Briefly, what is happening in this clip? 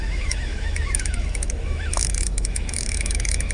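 A spinning reel being cranked to bring in a hooked fish, giving bursts of fast clicking, over a steady low rumble.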